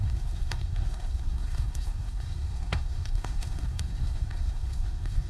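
Log fire crackling, with irregular sharp pops over a steady low rumble of flame; the loudest pop comes about two and a half seconds in.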